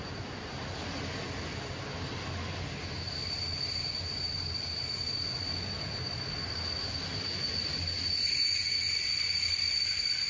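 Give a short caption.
Passenger train moving through a station, its wheels and cars rumbling steadily.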